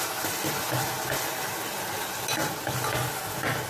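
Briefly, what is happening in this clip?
Chopped onion, garlic and red pepper frying in oil in a stainless steel saucepan: a steady sizzle.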